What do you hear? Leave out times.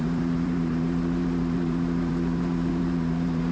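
Homemade 5-litre V12 land speed engine heard from the cockpit, running with heavy wind rush as the car slows from speed.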